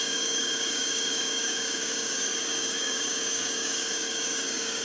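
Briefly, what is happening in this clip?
Novete VT-DH003 cordless handheld vacuum cleaner running steadily: an even motor whine with a rush of air and several constant high tones.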